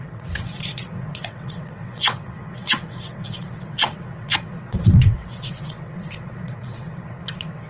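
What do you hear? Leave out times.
Thin paper petals rustling and crinkling as fingers fold and curl them. Several sharp clicks and a few soft low thumps of hands against the table are mixed in.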